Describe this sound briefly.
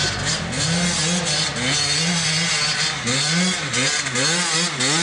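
Quad bike engine loud and close.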